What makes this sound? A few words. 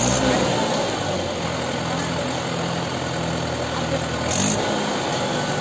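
tractor engine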